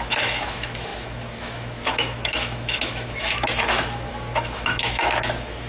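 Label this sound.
hand tool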